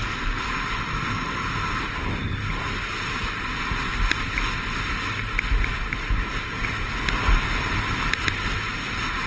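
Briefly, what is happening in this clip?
Skis hissing and scraping over packed snow on a steady downhill run, mixed with wind rushing past the camera's microphone.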